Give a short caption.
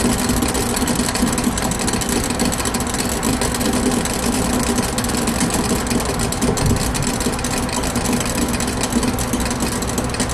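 Water at a rolling boil in the glass flask of a countertop steam distiller, a steady dense crackle of bubbles. The steam rises through packed fir needles: the distillation is under way.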